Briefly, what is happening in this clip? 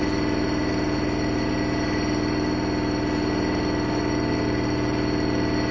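Haier HLC1700AXS washer/dryer combo in its final spin: the drum turning at speed with a steady motor whine over a low hum.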